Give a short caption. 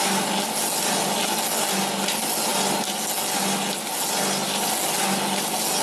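FK-2 copy-milling woodworking machine running and milling two wooden blanks to shape: a loud, steady mechanical noise of the spinning cutter chewing wood, over a low hum that pulses rhythmically.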